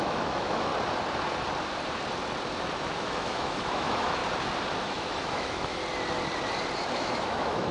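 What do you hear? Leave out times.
Go-kart engine running at speed, heard from the kart itself over dense wind and road noise. The engine pitch shifts up and down a little as the kart goes through the corners.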